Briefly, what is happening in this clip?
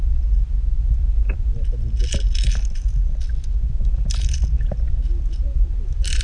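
Underwater sound through an action camera's waterproof housing.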